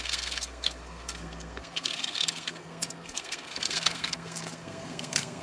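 Small precision screwdriver turning tiny screws out of a speedometer circuit board: faint scratchy turns and light clicks, with the odd rattle of the small metal and plastic parts being handled.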